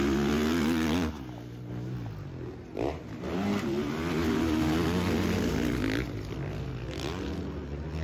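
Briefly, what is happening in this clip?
Motocross dirt bikes racing past, their engines revving hard, the pitch climbing and dropping as they accelerate and shift.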